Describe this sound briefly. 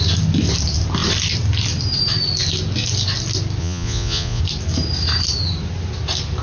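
Fingers mixing rice with mashed potato and poppy-seed paste on a plate: faint moist squishing and soft crackles.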